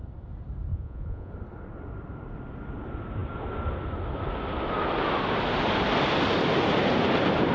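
Jet engines of a formation of F/A-18 Super Hornets flying past, the noise growing steadily louder and loudest over the last three seconds. A thin whine drops slightly in pitch about four seconds in.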